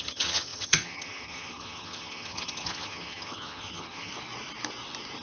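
Handheld butane torch being lit: a short hiss of gas and a sharp ignition click about a second in, then the flame's steady hiss.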